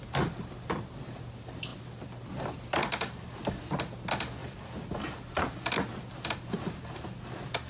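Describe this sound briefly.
Rolling pin working a slab of clay on the counter, flattening it to an even thickness.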